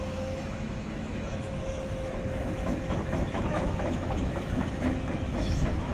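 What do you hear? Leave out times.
Hydraulic excavator working on a concrete building.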